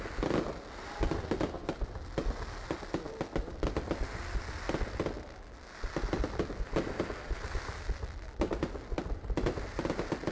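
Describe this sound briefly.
Aerial fireworks display going off in a dense, continuous barrage of rapid bangs and crackles, with a few brief lulls.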